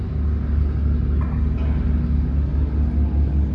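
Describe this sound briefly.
Britten-Norman Islander's two piston engines and propellers running as the aircraft taxis away.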